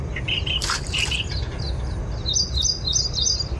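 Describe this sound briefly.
Birds calling in mangroves.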